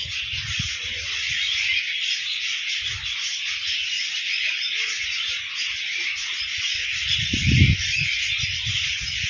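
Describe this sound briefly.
Many birds chirping and chattering together in a dense, steady high-pitched chorus, with a few soft low thumps underneath.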